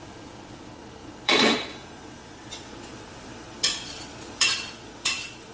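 An aluminium wok lid set down with a loud clank about a second in, then three sharp clinks of a metal spatula scraping and tapping chopped red pepper off a plate into the wok.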